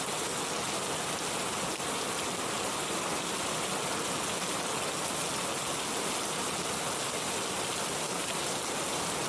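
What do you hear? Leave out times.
Steady rain from a recorded rain-sound background track.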